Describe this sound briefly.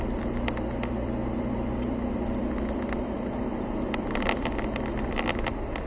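Car engine and road noise heard from inside the cabin.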